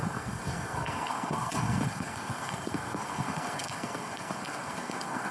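A pony cantering on an arena surface: faint, irregular hoofbeats, with one sharper knock about one and a half seconds in.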